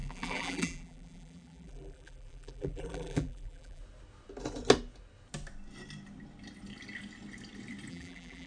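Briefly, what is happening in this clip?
Elma watch-cleaning machine running: after a few knocks and clinks of the basket and glass jars.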